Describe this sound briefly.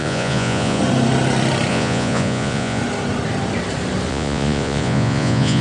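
Traffic noise.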